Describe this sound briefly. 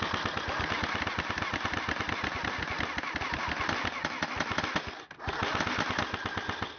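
Fully automatic airsoft guns firing long, very rapid bursts.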